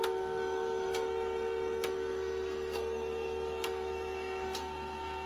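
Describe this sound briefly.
Mini 3D-printed Thunderbolt 1003 siren running, holding a steady tone of several pitches at once while it rotates.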